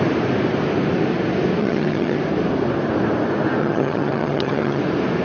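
Steady rushing noise of sea surf and wind, even throughout with no swells or breaks. A brief faint high tick sounds about four and a half seconds in.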